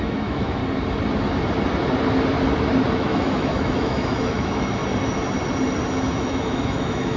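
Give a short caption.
ICE 2 high-speed trainset pulling in and braking.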